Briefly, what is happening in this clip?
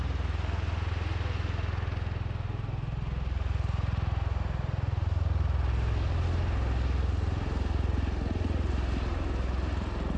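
V-22 Osprey tiltrotor flying low with its rotors tilted up.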